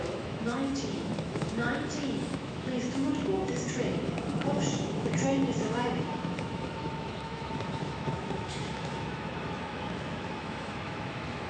Moabit, Berlin, Deutschland - Berlin. Hauptbahnhof - ICE am Gleis 7
Standort: Gleis 7. Blick Richtung Gleis.
Kurzbeschreibung: Geräuschkulisse des Bahnhofs, Ansage, Einfahrt ICE, Fahrgäste, Abfahrt ICE.
Field Recording für die Publikation von Gerhard Paul, Ralph Schock (Hg.) (2013): Sound des Jahrhunderts. Geräusche, Töne, Stimmen - 1889 bis heute (Buch, DVD). Bonn: Bundeszentrale für politische Bildung. ISBN: 978-3-8389-7096-7